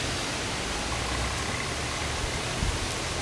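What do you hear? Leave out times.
A steady, even hiss of background noise with a few faint clicks.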